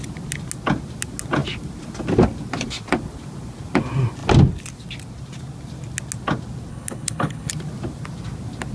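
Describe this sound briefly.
A 2013 Hyundai Sonata's door handle and lock being worked by hand: a scatter of sharp clicks and knocks.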